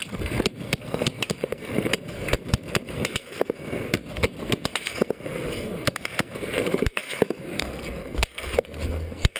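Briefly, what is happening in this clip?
Close, helmet-mounted sound of a soldier scrambling down a rocky slope: boots scraping and slipping on loose stone and gravel, with kit rattling.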